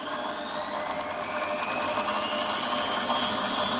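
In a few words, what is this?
electric drill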